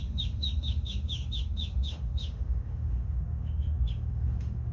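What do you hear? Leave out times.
Ducklings peeping in long runs of rapid, high-pitched peeps, with a few short breaks, over a steady low background rumble.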